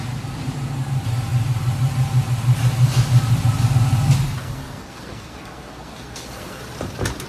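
1966 Chevy II Nova's LS V8 engine running at a low idle as the car creeps forward, a low pulsing that grows louder and then dies away about four and a half seconds in.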